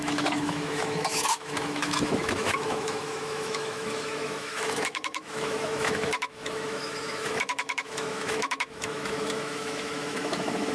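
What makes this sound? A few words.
power drill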